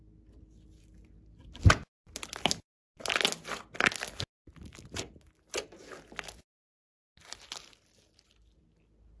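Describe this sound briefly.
Large lump of glossy slime squeezed, folded and stretched by hand, giving irregular clusters of wet clicks and sharp pops as trapped air pockets burst.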